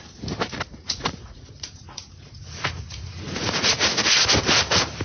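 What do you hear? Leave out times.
Handling noise of a phone held close to its microphone: scattered clicks.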